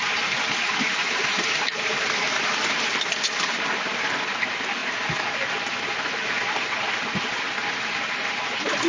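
Hot oil sizzling steadily in a large pot deep-fryer as whole battered chickens fry, with scattered sharp crackles and pops.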